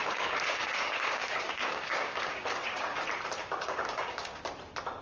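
Audience applauding: many hands clapping, loudest at first and dying away near the end.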